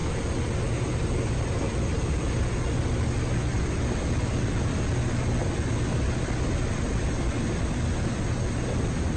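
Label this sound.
aircraft cabin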